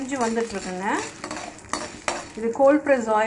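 A spatula stirring and scraping dal frying in hot oil in a non-stick pan. The oil sizzles steadily, and the spatula on the pan gives scrapes, knocks and gliding, squeaky squeals that come thickest near the end.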